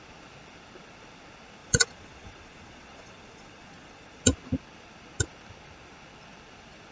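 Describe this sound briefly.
Computer mouse button clicks, about eight short sharp clicks spaced irregularly, a couple in quick pairs, over near silence.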